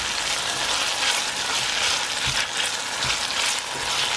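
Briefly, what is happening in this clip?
Diced apple and raisins sizzling steadily in hot coconut oil in a stainless steel saucepan while being stirred with a spatula, with soft low knocks now and then as the spatula moves against the pan.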